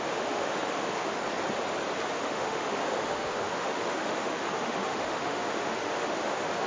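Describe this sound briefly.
Forest river flowing: a steady, even rush of running water that does not change.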